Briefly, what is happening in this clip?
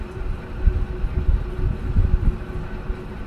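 Low, uneven rumbling background noise with a faint steady hum running through it.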